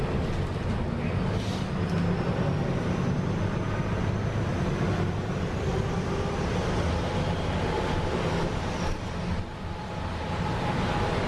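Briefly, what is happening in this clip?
Cabin noise of a MAN Lion's City A22 Euro 6 city bus under way: a steady low engine and drivetrain drone mixed with tyre and road noise on a wet road. A few sharp clicks and rattles from the cabin fittings are heard now and then.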